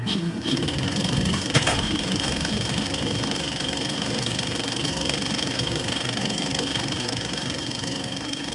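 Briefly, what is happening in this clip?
A small machine running with a steady hum.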